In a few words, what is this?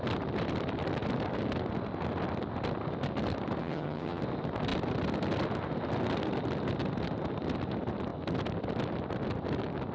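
wind noise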